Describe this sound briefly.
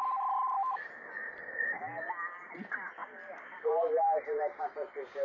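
Shortwave receiver audio from an RTL-SDR dongle being tuned across the 40-metre amateur band in sideband mode.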